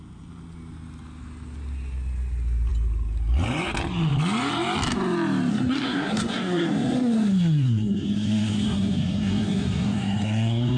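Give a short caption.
BMW M5 F10's twin-turbo V8 running low.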